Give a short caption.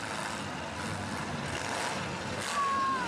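Engines of old full-size demolition derby cars running and revving on a dirt track, with steady crowd noise.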